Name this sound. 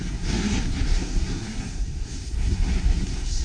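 wind noise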